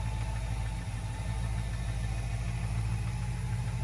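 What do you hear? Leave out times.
Custom 1956 Ford F100 pickup's engine idling steadily, heard close up at the open engine bay.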